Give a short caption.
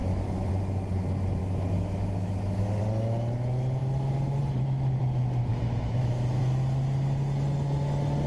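Motorcycle engine running under way, its note climbing and stepping back down in pitch several times as the rider accelerates and changes gear. A steady rush of wind noise lies under it.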